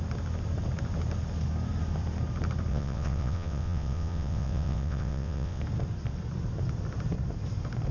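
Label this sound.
ATV engine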